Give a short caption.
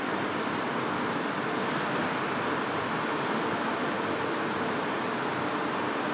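CNC lathe turning a large steel roll: a steady, even machine noise of the running spindle and the tool at work, with no knocks or changes.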